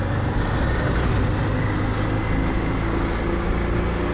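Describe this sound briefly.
Honda Transalp 650's V-twin engine running steadily at a low cruising speed, heard from the rider's seat, while an oncoming car and a bus pass close by.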